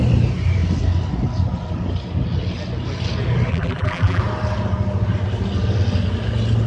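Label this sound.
military truck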